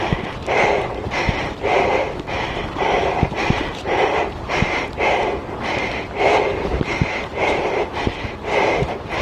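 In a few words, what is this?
breathing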